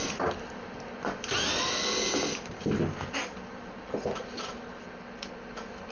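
Small electric screwdriver working a screw in a fishing reel's spool assembly, whirring in two short runs that rise in pitch as the motor spins up: one cutting off just after the start, the other from about a second and a half to nearly two and a half seconds in. Sharp knocks of metal reel parts on the bench fall between and after the runs, then a few light clicks.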